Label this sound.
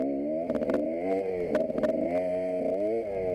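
dirt bike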